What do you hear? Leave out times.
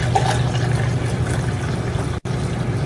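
Liquid pouring in a steady stream from a large pan into a glass Pyrex measuring jug, over a steady low hum.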